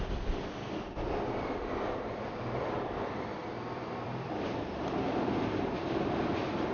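A large vehicle going by, a steady rumbling noise that grows slightly louder near the end.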